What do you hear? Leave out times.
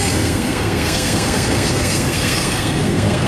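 Double-stack intermodal well cars rolling past at close range: a steady heavy rumble of steel wheels on rail, with high-pitched wheel squeals that come and go.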